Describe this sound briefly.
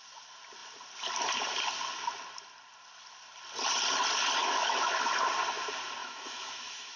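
Ocean waves washing onto a shore.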